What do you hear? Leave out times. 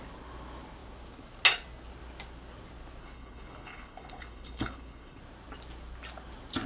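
A man quietly chewing a forkful of pasta salad.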